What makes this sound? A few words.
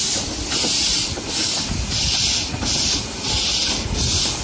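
steam locomotive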